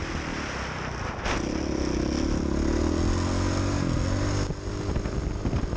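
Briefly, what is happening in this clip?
KTM 450 XC-F dirt bike's single-cylinder four-stroke engine being ridden through sand, its pitch rising and falling continually with the throttle.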